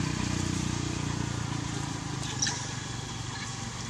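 Motorcycle engine running steadily, easing off in the second half, with a couple of short high squeaks a little over halfway through.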